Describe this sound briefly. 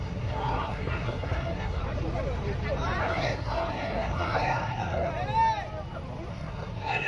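Several voices calling out over one another, a crowd's hubbub, over a steady low rumble.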